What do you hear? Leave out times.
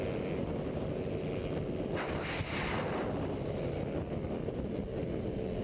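Small motorcycle engine running at a steady cruising speed, recorded onboard with wind rushing past the microphone.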